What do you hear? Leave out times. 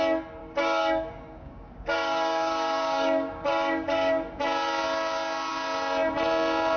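Freight diesel locomotive air horns sounding a series of long and short chord blasts, several notes at once. Engine and rail rumble lie beneath.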